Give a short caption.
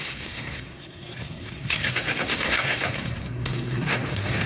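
Plastic courier mailer and plastic wrap crinkling and rustling as a parcel is opened by hand, with a few louder crackling bursts.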